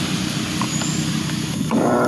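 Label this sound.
vehicle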